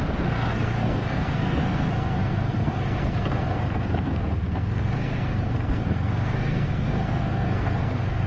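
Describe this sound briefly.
Ski-Doo Expedition SE snowmobile running steadily along a trail, heard from the rider's seat.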